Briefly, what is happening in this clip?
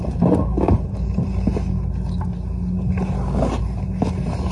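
Horse tack being handled as a Western saddle is put on and cinched: metal buckles and rings clinking and jingling.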